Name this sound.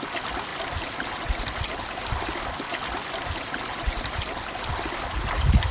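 stream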